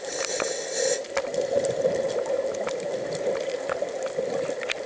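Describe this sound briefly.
Underwater sound of scuba diving: a diver breathing through a regulator.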